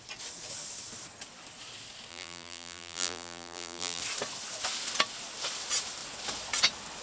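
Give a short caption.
Egg-and-vegetable omelettes and butter sizzling on a hot flat-top griddle, the hiss swelling at times, with many scattered sharp clicks and taps.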